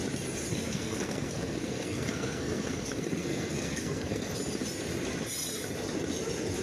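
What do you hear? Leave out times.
Freight train of boxcars passing close by at speed: a steady, loud rumble of steel wheels rolling over the rails.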